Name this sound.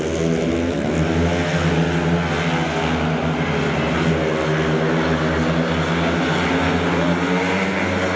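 motorcycle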